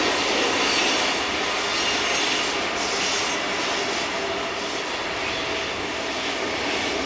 Wil, Switzerland - Afternoon relaxing with chickens and passing trains
Awaiting soundcheck at Gare de Lion, Wil, Switzerland. Recorded on an Audio Technica AT815ST with a m>s setting and later reconnected with Waves S1 Imager plugin.